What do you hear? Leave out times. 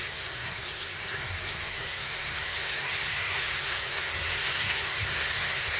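Land Rover Freelander 2 driving through a flooded track toward the microphone: a steady hiss of water spray that grows gradually louder, over an uneven low rumble of wind on the microphone.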